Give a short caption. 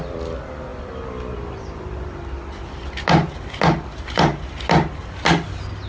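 Plastic tub of wet cement mix knocked against a tabletop to bring air bubbles out of the cement.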